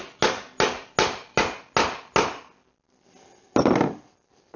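Hammer blows on metal, seven sharp strikes at an even pace of about two and a half a second, each with a short ring, knocking at a seized water pump to shift it in the engine. A brief clatter of metal follows about four seconds in.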